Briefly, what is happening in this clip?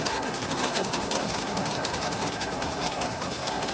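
Supreme 600T truck-mounted feed mixer running, its discharge chain-and-slat conveyor turning with a steady, rapid metallic clatter over the truck's running engine.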